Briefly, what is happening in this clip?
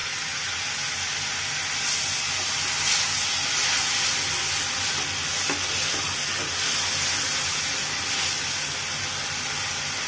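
A few clicks of a spoon against a wok over faint frying.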